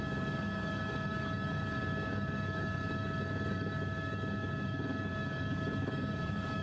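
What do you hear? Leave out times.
Helicopter running steadily in flight: a constant low drone with several fixed high whining tones above it.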